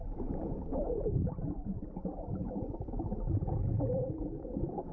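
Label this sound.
swimming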